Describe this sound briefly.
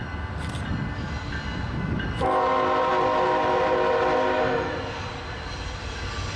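Air horn of a Norfolk Southern ET44AC diesel locomotive leading a freight train, sounded in separate blasts.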